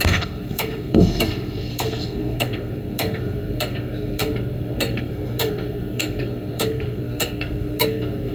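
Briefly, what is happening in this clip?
1930s F.M.S. Mauthe wall clock movement, cleaned and oiled after years unused, ticking steadily and evenly.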